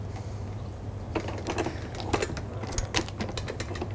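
Scattered faint, light clicks and taps from handling steel kitchenware at the stove, over a low steady hum.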